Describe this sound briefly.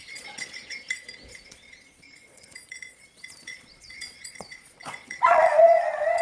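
Beagles baying on a hare's trail: a long drawn-out bay.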